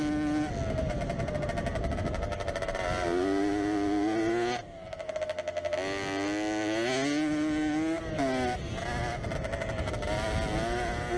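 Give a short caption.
Jawa 50 enduro motorcycle's small two-stroke single-cylinder engine being ridden hard, revving up through the gears. Its pitch climbs and drops back again and again.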